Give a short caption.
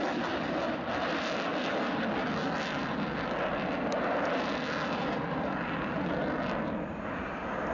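F-16 fighter jet flying a display overhead, its jet engine loud and steady.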